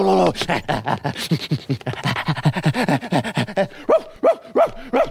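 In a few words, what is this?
human voice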